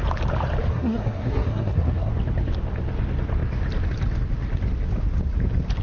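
Gusty wind ahead of a rainstorm buffeting the microphone: a steady, loud low rumble.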